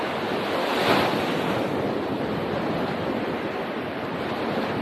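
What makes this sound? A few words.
ocean surf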